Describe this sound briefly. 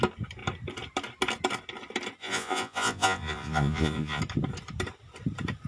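Irregular clicks and light metallic taps from hand tools and hands working on a truck's diesel engine.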